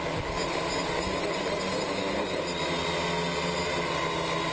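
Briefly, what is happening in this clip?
Quadcopter's electric motors and propellers running steadily in flight, heard close up from the onboard camera: a loud, even whine of several overlapping tones that waver slightly as the motors adjust their speed.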